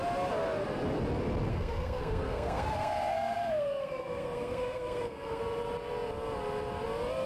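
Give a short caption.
FPV quadcopter's brushless motors and propellers whining, the pitch rising and falling together as the throttle changes, with wind rushing over the onboard microphone.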